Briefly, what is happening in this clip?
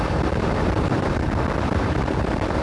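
Aprilia SX125 supermoto's single-cylinder four-stroke engine running at steady road speed while riding, mixed with a constant wind rush on the microphone.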